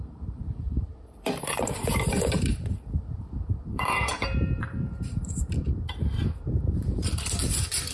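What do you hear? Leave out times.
Irregular clinks and knocks of spoons and small dishes as palm jaggery pieces and cumin seeds are tipped into a food processor's plastic bowl of sesame seeds.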